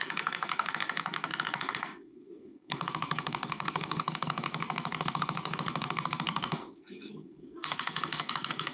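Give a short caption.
Fast typing on a NextTime75 (LǎoXuē75) mechanical keyboard fitted with MMD Panda switches and Aifei Olivia–style keycaps.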